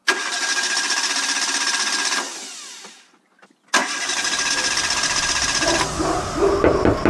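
A van's engine cranked twice without catching: a steady grinding run of about two seconds that winds down, then after a short pause a second, longer attempt with a low rumble beneath it, the sign of a broken-down vehicle that won't start. Near the end, sharp knocks on a door begin.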